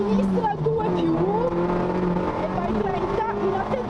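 Peugeot 106 Group N rally car's four-cylinder engine running hard, heard from inside the cabin. Its pitch drops about a second in and climbs again past three seconds, with the co-driver's voice calling pace notes over it.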